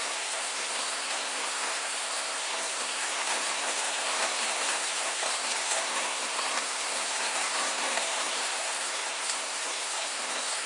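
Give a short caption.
Heavy rain falling steadily: an even, unbroken hiss with the small ticks of individual drops hitting.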